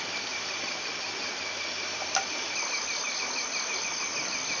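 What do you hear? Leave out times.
A knife being batoned through a stick of firewood with a wooden club to split kindling.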